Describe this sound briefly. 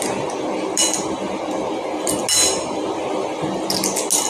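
Balut eggshells being cracked and peeled by fingers: scattered small clicks and crackles.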